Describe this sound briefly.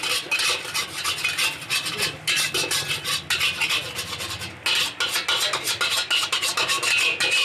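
Metal cooking utensils clattering rapidly against cookware, a dense run of quick clinks and scrapes typical of stir-frying at a fried-rice stall.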